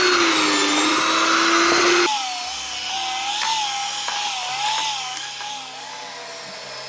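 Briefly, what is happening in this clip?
Electric hand mixer with dough hooks kneading stiff bread dough to a smooth, elastic stage.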